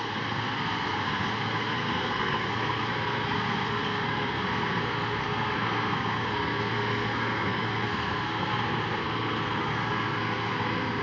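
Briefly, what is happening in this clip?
Sampo Rosenlew 2065 combine harvesters running while harvesting grain: a steady drone of engine and threshing machinery.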